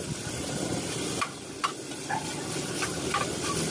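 Fatty meat sautéing in oil in a metal saucepan, sizzling steadily as it is stirred; the stirring utensil clicks sharply against the pot a few times.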